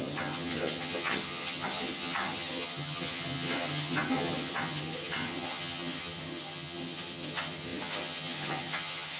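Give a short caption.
Sliced vegetables sizzling in a hot wok, stirred with a plastic spoon that scrapes and taps against the pan many times.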